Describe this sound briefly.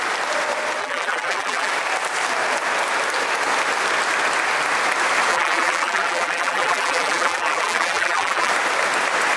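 Audience applauding steadily.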